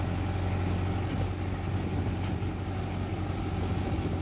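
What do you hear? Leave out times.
Swaraj tractor's diesel engine running steadily under way, heard close from the driver's seat beside the exhaust stack.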